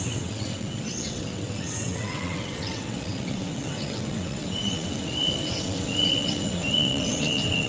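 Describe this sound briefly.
Birds calling in the trees: short high chirps.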